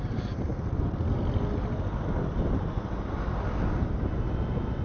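Hero XPulse motorcycle riding along, its single-cylinder engine running steadily under wind rush on the microphone.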